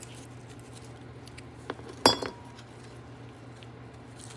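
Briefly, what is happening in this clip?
Small handling noises as a loudspeaker field coil is worked out of its metal can by gloved hands: light clicks, ticks and rustles of metal and paper.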